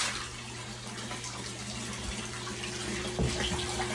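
Water running and splashing steadily into a filtered pond tank, with a steady low hum underneath. A brief patter just after the start as fish food pellets are poured onto the surface, and a single knock about three and a half seconds in.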